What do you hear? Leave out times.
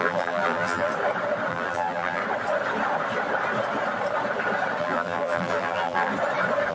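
Lottery draw machine running: its blower keeps the numbered balls tumbling inside the clear acrylic drum, a loud steady rushing noise.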